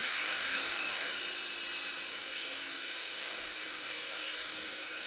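DeWalt sliding miter saw's motor and blade switched on, winding up to full speed with a rising whine in the first moment. It then runs steadily as the spinning blade is lowered into a small clamped piece of wood.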